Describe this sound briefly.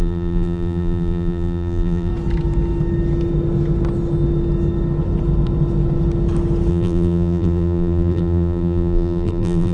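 Airbus A320 cabin noise while taxiing: the jet engines running at idle, a steady hum with one constant tone over a low rumble.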